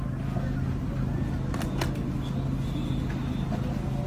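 A steady low hum under faint murmuring voices, with two short sharp clicks about two seconds in.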